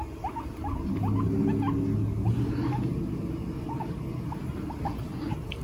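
Guinea pigs making faint short rising squeaks, a few a second, with a low hum underneath that is strongest for a couple of seconds about a second in.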